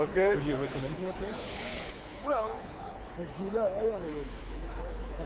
:jaramanah: :at the concrete skeleton: - ten
Syria, October 2008